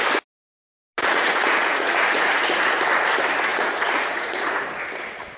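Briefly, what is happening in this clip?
Audience applauding, a dense patter of many hands clapping.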